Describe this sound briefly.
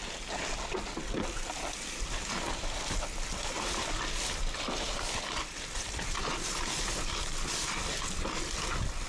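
Mountain bike riding over a loose, rough dirt trail: tyres crunching on the surface and the bike rattling in many small irregular clicks and knocks.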